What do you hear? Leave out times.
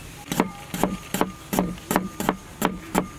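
Steel cleaver chopping turmeric root on a wooden chopping board.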